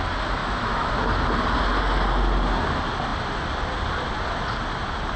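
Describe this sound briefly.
Street traffic on a busy city road.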